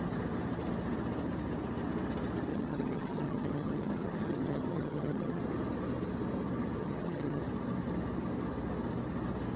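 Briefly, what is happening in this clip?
Troy-Bilt Bronco automatic riding lawn mower's engine running steadily at an even speed while mowing and shredding leaves.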